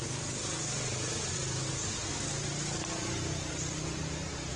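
A motor engine running steadily, a low hum over an even hiss, with a single faint click about three seconds in.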